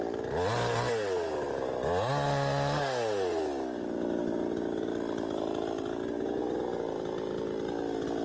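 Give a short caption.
Two-stroke petrol chainsaw revving: several short throttle blips.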